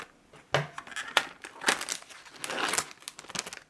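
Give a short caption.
Broccoli and cauliflower sizzling steadily in a frying pan.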